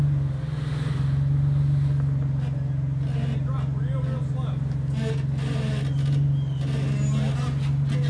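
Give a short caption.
Jeep Wrangler's engine running low and steady as it crawls over rock.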